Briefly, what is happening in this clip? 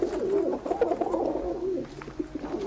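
Many domestic pigeons cooing at once, their coos overlapping without a break.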